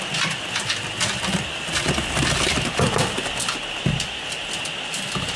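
Thick rice and urad dal idli batter sliding and plopping out of steel pots into a large vessel, with scattered short clicks and knocks, over a steady hiss of rain.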